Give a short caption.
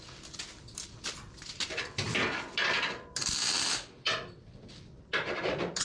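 MIG welding gun laying a series of short tack welds on the steel bottom plate of a skid steer sweeper bucket.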